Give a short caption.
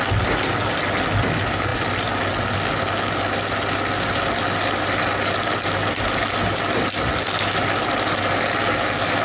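Minced meat and vegetables sizzling softly in a stainless steel pot on the stove.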